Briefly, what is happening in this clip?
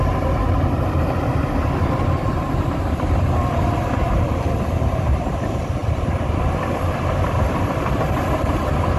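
Shantui crawler bulldozer's diesel engine running under load as it pushes dirt, with a steady clatter from its steel crawler tracks.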